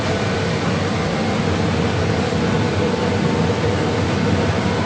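Steady rushing hum of an airliner cabin's air-conditioning ventilation during boarding, with a faint steady tone beneath it.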